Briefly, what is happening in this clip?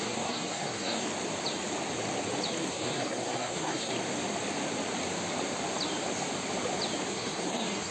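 Steady rush of shallow stream water running over rocks. Over it, a short, high chirp that falls in pitch repeats about a dozen times at uneven intervals.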